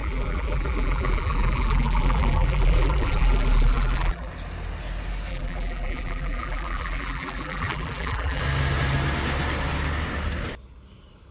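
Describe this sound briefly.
Heavy lorry diesel engines running and pulling past, with a deep rumble that builds in each of several short stretches which cut abruptly one into the next.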